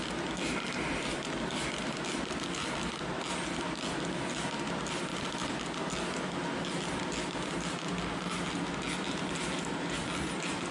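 Hand trigger spray bottle squeezed over and over, misting 303 fabric protectant onto a fabric convertible top: a run of short, hissing sprays.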